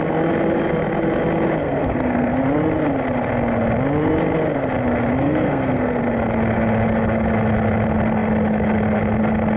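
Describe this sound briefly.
Two-stroke petrol engine of a 1/5-scale Rovan Baja RC buggy running at a steady cruising speed.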